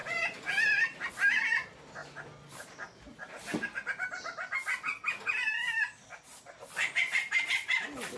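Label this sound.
animal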